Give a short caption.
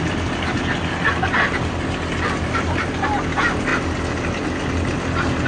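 Muscovy duck giving short calls.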